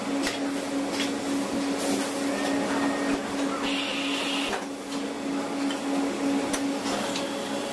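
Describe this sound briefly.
Automated banknote bundling and packaging machinery running: a steady hum with frequent sharp clicks and several short hissing bursts.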